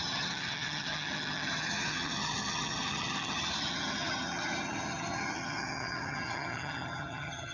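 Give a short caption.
Sonalika DI-50 RX tractor's diesel engine running steadily under load while pulling a tiller through dry field soil: a low, even drone.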